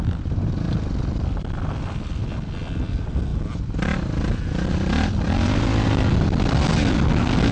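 Motocross dirt bikes revving and riding off across a dirt track, over a steady low rumble of wind on the microphone. The engine noise grows louder from about halfway through.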